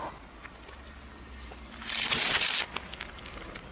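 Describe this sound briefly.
Car tyre crushing toys, with the audio played backwards.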